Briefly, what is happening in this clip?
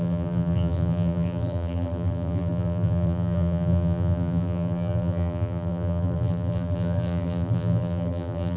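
Small birds chirping.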